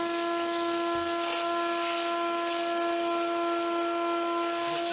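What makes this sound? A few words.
vacuum cleaner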